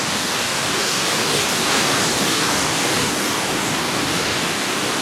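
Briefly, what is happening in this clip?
Ocean surf breaking and washing over a rocky shore.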